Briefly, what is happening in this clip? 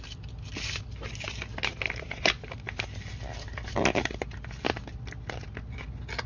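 Ranch seasoning packet crinkling and rustling as it is tipped and emptied into a glass jar, with many small scattered crackles.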